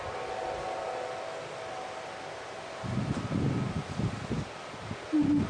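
Outdoor ambience: a steady hiss with faint steady tones, then low rumbling about two and a half seconds in that fits wind on the microphone, and a short low sound near the end.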